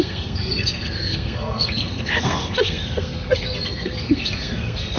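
Several songbirds chirping and singing: many short high chirps, whistles and a trill, with a few short lower notes. A brief low rumble near the end.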